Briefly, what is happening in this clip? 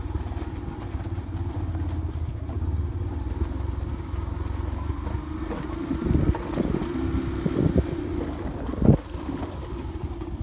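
An engine running at a steady speed, with a low, even hum throughout.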